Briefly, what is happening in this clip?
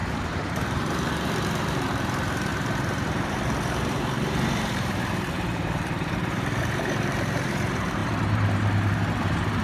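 Small 212cc single-cylinder ATV engine running, its pitch rising and falling as the throttle is worked.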